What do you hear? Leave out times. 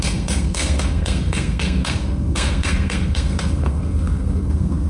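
Sharp clicks or snaps from hands working a man's hand and fingers during a massage.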